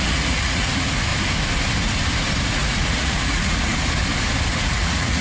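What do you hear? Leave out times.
Small waterfall pouring over rocks into a pool: a steady rushing and splashing of water with a low rumble underneath.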